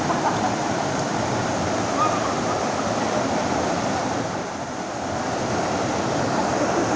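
Steady rush of river water flowing over rocks, an even continuous noise that dips slightly about four seconds in.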